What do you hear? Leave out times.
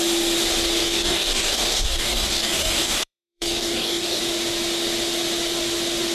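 Wet/dry shop vacuum running steadily, its hose pushed into a car's tailpipe to blow air in and pressurize the exhaust system for a soapy-water leak test.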